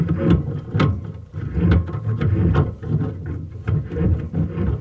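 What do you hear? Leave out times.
Sewer inspection camera's push cable being fed down a sewer line: irregular knocking, rattling and scraping of the cable and reel.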